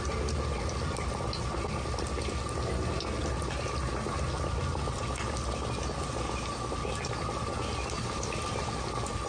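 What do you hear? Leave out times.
Breaded chicken breasts frying in hot oil in a pan.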